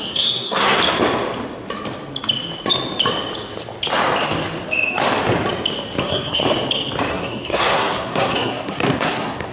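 Badminton rally: sharp racket strikes on the shuttlecock and thuds of players' feet landing, mixed with short high squeaks of court shoes on the sports-hall floor.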